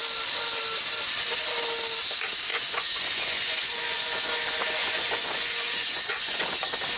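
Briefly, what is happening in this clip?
Electric angle grinder fitted with a sanding drum, running and sanding the curved edges of a wooden table leg: a steady hiss of abrasive on wood over the grinder's motor whine, which wavers and drops out here and there as it is pressed into the wood.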